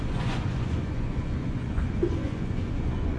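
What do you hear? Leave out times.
Supermarket ambience: a steady low rumble with a few faint clicks and light clatters.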